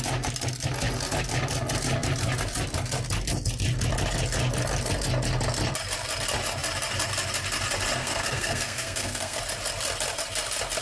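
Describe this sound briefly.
Electric meat grinder running and crushing glass marbles: a dense, rapid crackle of breaking glass over the motor's steady hum.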